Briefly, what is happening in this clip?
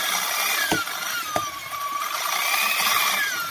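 Electric chainsaw cutting into a tree trunk, its chain running through the wood with a steady, high, rasping whine.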